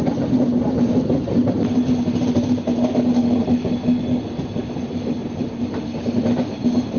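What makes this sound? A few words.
train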